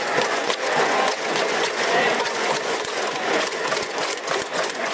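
Baseball stadium crowd: a dense, steady din of many fans cheering and chattering, with a fast clatter of clapping and clicking running through it.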